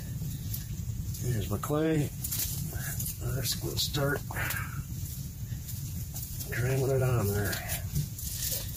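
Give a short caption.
Wood campfire crackling, with many scattered sharp pops and snaps.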